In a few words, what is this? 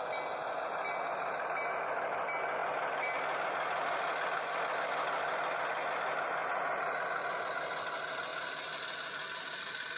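model locomotive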